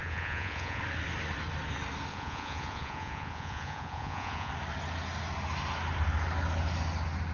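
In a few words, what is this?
road traffic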